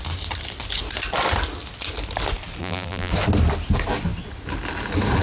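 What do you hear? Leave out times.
Clear plastic bag crinkling and rustling as termite bait material is handled.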